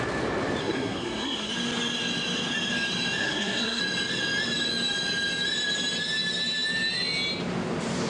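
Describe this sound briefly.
Metra commuter train, a diesel locomotive hauling bilevel cars, pulling in past the platform.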